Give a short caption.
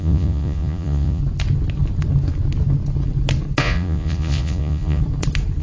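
Campfire crackling: irregular small crackles over a low, steady rumble of burning, with three louder sharp pops spread through.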